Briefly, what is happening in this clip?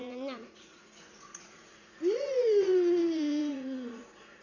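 A child's voice.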